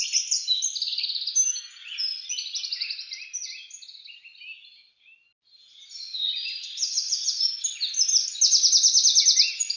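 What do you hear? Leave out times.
Many small birds chirping and trilling together in a dense, continuous birdsong chorus.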